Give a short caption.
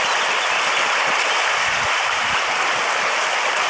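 Fast-flowing stream water rushing steadily.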